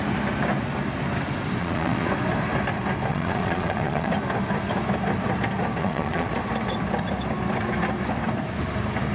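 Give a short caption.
Shantui DH17 crawler bulldozer's diesel engine running under load, with its steel tracks clanking and rock crunching as it pushes broken stone.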